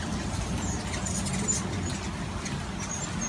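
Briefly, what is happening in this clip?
Hummingbirds chipping and squeaking around the feeders in many short, high chirps scattered through, over a low steady background rumble.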